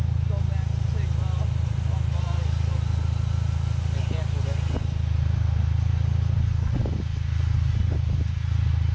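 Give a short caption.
Strong wind buffeting the microphone: a loud, steady low rumble, with a few brief knocks.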